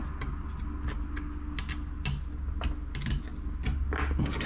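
Irregular small clicks and taps as a Fitzbrick bricklaying clamp is slid along and its thumbscrews are tightened with a penny, with a cluster of louder clicks near the end.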